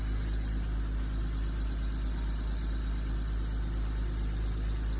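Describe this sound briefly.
Inboard boat engine idling steadily at about 1,000 rpm, a low, even drone.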